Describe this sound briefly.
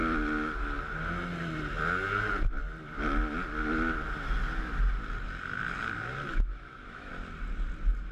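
Motocross bike engine revving hard as it races over a rough dirt track, its pitch climbing and dropping again and again through the gears, with short throttle-offs a few times, heard from a helmet-mounted camera.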